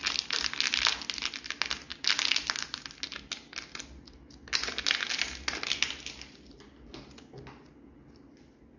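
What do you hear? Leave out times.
Plastic packet of white clay being crinkled, torn open and squeezed by hand.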